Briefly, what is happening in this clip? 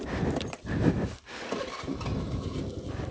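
Honda Activa 3G scooter being ridden on a rough gravel road: steady wind noise on the microphone over the low, even hum of its small single-cylinder engine.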